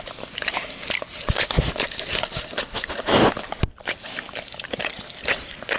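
Dogs licking and mouthing close to the microphone: irregular wet smacks and clicks, with a brief rush and a sharp knock a little past halfway.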